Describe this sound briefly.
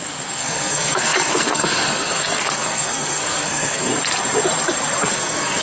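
A steady high insect whine.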